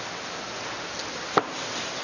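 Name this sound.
market ambience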